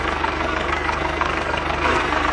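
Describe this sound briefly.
Tractor engine running steadily with a fast, even knock.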